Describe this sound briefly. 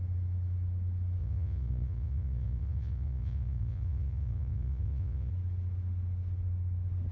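Steady low drone of a passenger ferry's engines, heard on board.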